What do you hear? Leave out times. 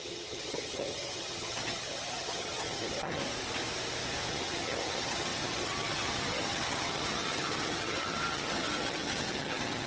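SCM Sandya 5 wide belt sander starting up: a rising whine as the machine spins up over a steady rush of noise that grows louder.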